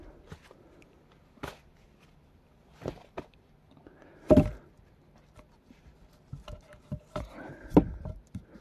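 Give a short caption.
Short wooden knocks and thuds as short log sections are handled and set in place over a dugout entrance.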